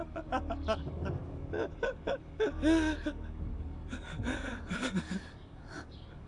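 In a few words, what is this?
voices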